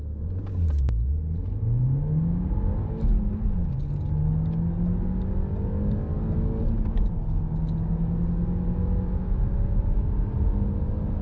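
Audi A4 2.0 TFSI turbocharged four-cylinder engine accelerating hard from a standstill at full throttle, heard inside the cabin. The engine note climbs in pitch and drops back at upshifts about three and a half and six and a half seconds in.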